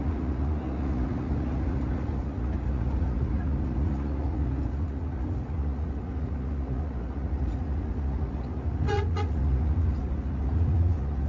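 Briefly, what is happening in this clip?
Hino AK8 bus engine running under way, its note stepping up as it pulls through the gears.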